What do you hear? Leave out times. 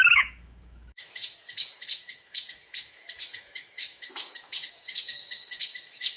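Animal calls in three parts. First, many small chirps over a faint hiss.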